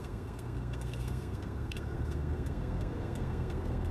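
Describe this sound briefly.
Inside a car: the turn-signal indicator ticking evenly while the car waits.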